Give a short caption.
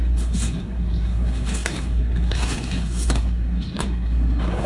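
Food packaging crinkling and tearing, with scattered small clicks and taps, over a steady low hum.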